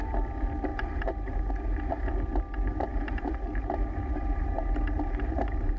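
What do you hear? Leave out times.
Wind rumbling on a bike-mounted action camera's microphone while riding a mountain bike, with scattered clicks and rattles from the bike over the rough road surface.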